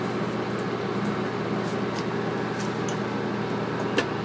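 Steady mechanical hum, like a fan or air conditioner running, with a few faint ticks and a light click about four seconds in.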